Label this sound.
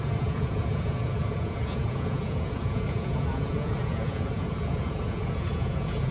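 mechanical hum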